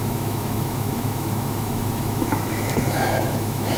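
Beer being poured from a bottle into a stemmed glass chalice, faint, over a steady low hum, with a few faint clicks of glass about three seconds in.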